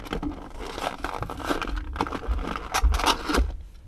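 Plastic blister pack and cardboard card of a 1:64 diecast car crinkling and tearing in irregular crackles as the car is worked free by hand, with a sharp click near the end.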